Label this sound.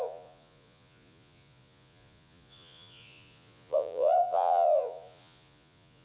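dove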